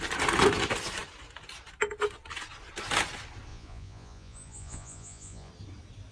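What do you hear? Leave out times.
Plastic packaging being torn open and crinkled, in several long rustling bursts with a couple of sharp clicks.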